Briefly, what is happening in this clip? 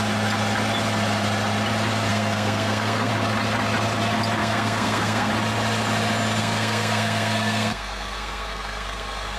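Caterpillar crawler bulldozer's diesel engine running steadily with a dense rattle.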